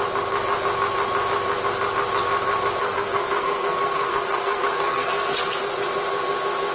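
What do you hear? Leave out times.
Machine spindle motor running with a steady hum as it power-drives a tap into a stripped main bearing cap bolt hole in a cast-iron Chevrolet 4.3 V6 block, cutting new threads for a thread-repair insert.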